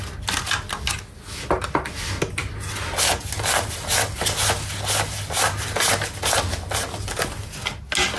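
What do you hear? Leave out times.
Paper banknotes being counted by hand: a quick, irregular run of crisp flicks and rustles as the bills are peeled off one by one.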